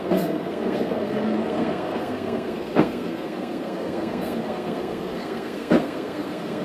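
Cabin noise of a Jelcz PR110 CNG city bus under way: a steady engine and road drone, with two sharp knocks about three and six seconds in.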